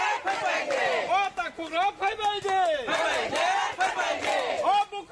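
A crowd of many voices shouting slogans together, in repeated rising and falling calls.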